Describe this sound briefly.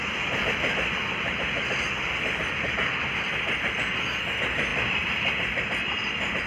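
Loaded container freight wagons rolling past at speed, wheels clattering steadily on the rails.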